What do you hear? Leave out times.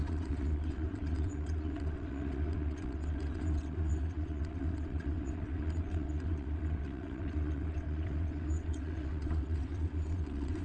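Steady low rumble of riding noise, with light rattling clicks scattered throughout.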